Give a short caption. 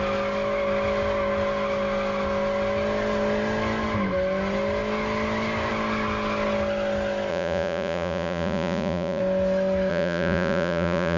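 Nissan 240SX engine, heard from inside the cabin, held high in the revs through a long drift or donut session with the tyres squealing.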